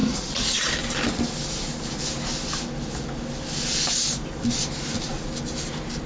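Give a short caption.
A clear plastic ruler being handled and laid flat on drawing paper: a few light taps and clicks.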